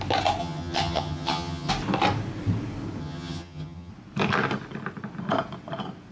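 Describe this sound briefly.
Kitchen clatter.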